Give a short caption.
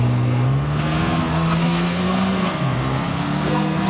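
Turbodiesel pickup truck at full throttle on a drag strip: the engine holds a steady note on the line.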